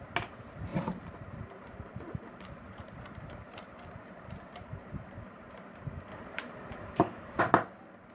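Sharp metal clicks and knocks of a screwdriver prying and levering at the end cover of a table fan motor's casing to get it off, a few scattered strikes with the loudest pair about seven and a half seconds in, over steady low background noise.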